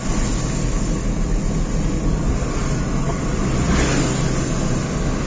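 Steady road and wind noise of a moving car, after a brief dropout at the very start.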